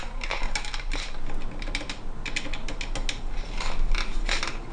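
Quick clicks and clatter of a corded landline telephone being handled and dialed.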